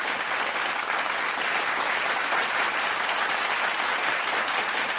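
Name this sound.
crowd applause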